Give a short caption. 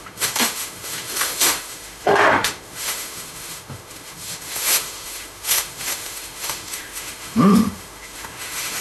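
Scattered clinks and knocks of kitchen things handled on a wooden cutting board.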